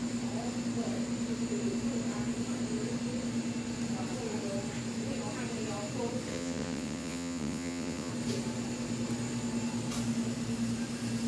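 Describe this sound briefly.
Steady low machine hum, with faint voices in the background.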